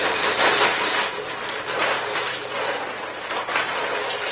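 Dry spiral pasta poured from a plastic bag into a stainless steel pot, a dense rattle of hard pieces hitting the metal and each other. The rattle is thickest for about the first second, then thins to smaller trickles and flurries.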